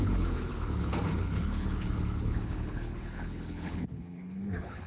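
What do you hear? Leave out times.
Ford Fiesta ST180's turbocharged 1.6-litre four-cylinder engine being driven hard, revs climbing several times and dropping back at gear changes, over road and wind noise. The car is running on a freshly replaced driveshaft, the inner CV joint knock gone from that side.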